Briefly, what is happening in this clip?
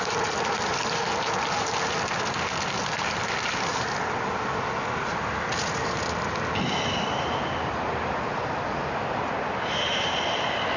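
Coca-Cola poured out of an upturned plastic bottle onto dry leaves and the ground.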